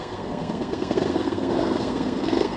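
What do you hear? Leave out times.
Enduro dirt bike engine running on a trail ride, its pitch rising and falling as the throttle opens and closes.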